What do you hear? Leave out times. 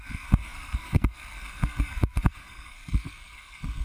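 Wakeboard skimming across lake water while towed: a steady rush and hiss of water, broken throughout by irregular low thumps from wind buffeting the microphone and the board slapping the chop.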